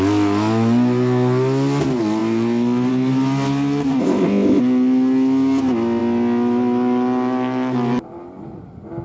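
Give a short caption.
A small classic Fiat 500-style race car's engine revving hard, its pitch climbing and dropping again and again through gear changes and lifts.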